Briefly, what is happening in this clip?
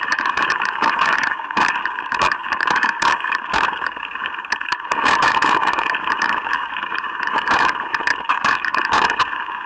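Mountain bike rolling fast down a rough dirt trail: a steady, loud buzz from the bike with constant rattles and knocks as it goes over bumps.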